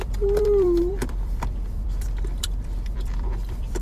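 A short hummed note from a person's voice, then scattered light clicks and taps over a steady low hum.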